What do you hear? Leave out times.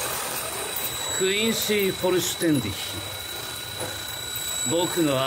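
Anime episode soundtrack.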